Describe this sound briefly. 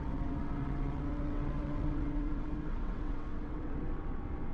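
BMW M2 CS Racing car's twin-turbo straight-six pulling hard at speed, heard from inside the stripped race cabin with loud road and wind noise. The engine pitch climbs steadily in each gear and drops sharply at each upshift, a few times over.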